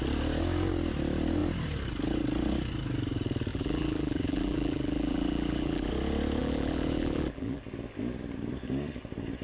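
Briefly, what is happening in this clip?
Enduro motorcycle engine running steadily, heard from the bike itself.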